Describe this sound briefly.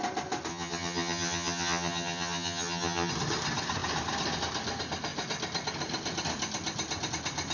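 Diesel engine of a CAT 320D hydraulic excavator running steadily under load as it digs, with a fast, even throb.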